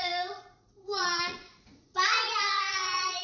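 Children singing in high voices: two short notes, then one long held note of about a second and a half.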